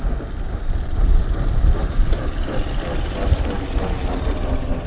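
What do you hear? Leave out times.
Bombardier Primove battery-powered low-floor tram passing close by.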